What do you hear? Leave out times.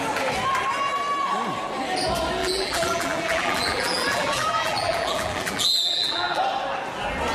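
A basketball bouncing repeatedly on a hardwood gym floor.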